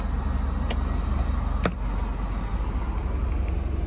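Clicks from the centre console's cool-and-hot box in a Toyota Granvia: its switch being pressed and its lid latch opening. There are three sharp clicks in the first two seconds, the loudest near two seconds in, over a steady low hum in the cabin.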